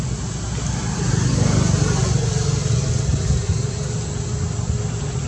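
Low rumble of a vehicle engine, swelling between about one and three seconds in.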